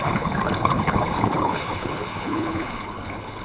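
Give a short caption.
Scuba diver breathing through a regulator underwater.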